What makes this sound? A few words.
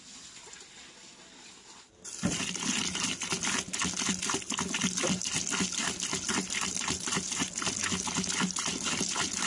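pouring water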